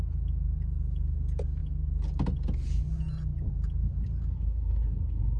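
Car engine running at low speed, heard inside the cabin as a steady low hum. A few clicks and a short rustle come about two to two and a half seconds in.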